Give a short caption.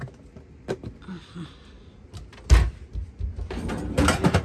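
Dishwasher and kitchen cabinet being handled.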